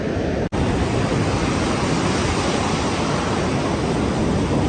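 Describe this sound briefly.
Ocean surf washing up a flat sandy beach, a steady rushing wash with wind noise on the microphone.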